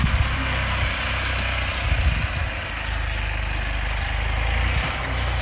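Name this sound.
rumble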